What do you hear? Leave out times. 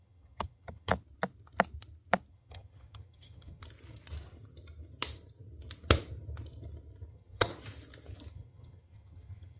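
Split firewood burning in a wood stove's open firebox, crackling with irregular snaps and pops.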